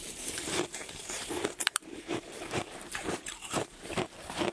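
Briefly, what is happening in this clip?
Close-up crunching and chewing of shaved ice: a dense, continuous run of crackly bites. Gloved hands breaking chunks of ice in the tub add to the crackle.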